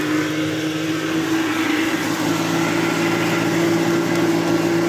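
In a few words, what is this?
feed chopper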